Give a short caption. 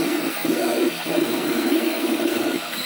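Filament 3D printer printing, its stepper motors whining in pitched tones that keep changing as the head moves in short strokes.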